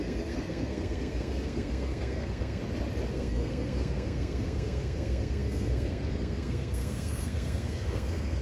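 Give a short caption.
Freight train cars, covered hoppers and tank cars, rolling past.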